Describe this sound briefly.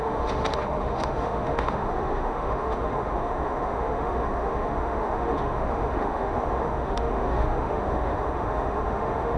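Steady road and engine noise inside a moving car's cabin as it drives along at a steady speed, with a few light ticks here and there.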